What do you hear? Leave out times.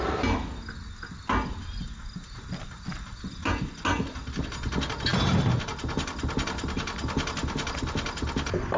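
Metal clanks and knocks from a steel bar levered against the jacked-up rear wheel of a 1949 Case LA tractor, rocking the drivetrain to free its seized 403 cubic inch engine.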